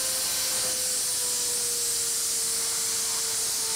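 Air-driven micro turbine spinning at high speed: loud rushing air hiss with a thin whine that slowly drops in pitch.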